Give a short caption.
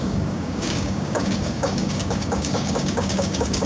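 Long bar spoon stirring ice in a tall glass.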